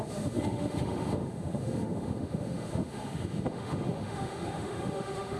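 Engine of a loaded Mazda livestock truck running with a steady low rumble as the truck reverses.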